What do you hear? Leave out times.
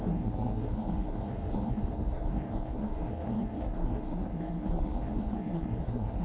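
A car driving along, a steady low rumble of engine and tyre noise that carries on without a break.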